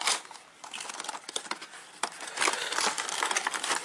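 Cardboard model-train box being opened and handled: an end flap pulled open with crinkling cardboard rustles and scattered small clicks and taps, the sharpest just after the start and near the end.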